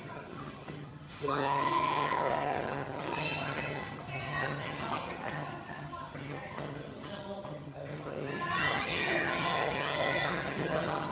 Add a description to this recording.
Listening to the group settle in, Thursday, 9:32am. Kids settling in to Harvey Milk Center summer day camp, San Francisco. Sennheiser MKH-8040/MKH-30 Mid-Side, Sound Devices 702T. WLD2013_049